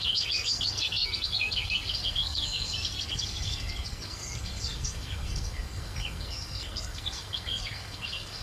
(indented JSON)
{
  "title": "early morning, Co. Clare, Ireland",
  "date": "2013-05-17 06:00:00",
  "description": "(sort of) morning chorus, wandering in a field",
  "latitude": "52.92",
  "longitude": "-9.22",
  "altitude": "68",
  "timezone": "Europe/Dublin"
}